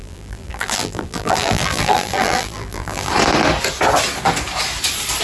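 Page of a large hardcover picture book being turned and handled: paper rustling and swishing with small taps, starting about a second in, with two louder swishes.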